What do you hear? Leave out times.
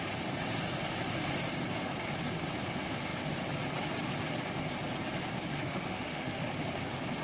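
Steamboat Geyser venting steam: a steady, even rushing noise of a strong steam jet from the vent, holding its level throughout.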